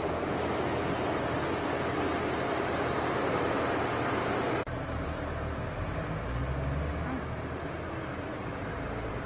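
Turbocharged diesel engine of a Sit Charoen Kan Chang tracked combine harvester running hard, with a steady high turbo whistle over the engine noise. The sound cuts off briefly about halfway and resumes a little quieter, the whistle slightly higher, as the crawler machine drives off.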